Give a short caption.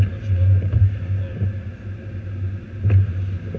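Low, steady rumble of a vehicle driving through deep snow, heard from inside the cab.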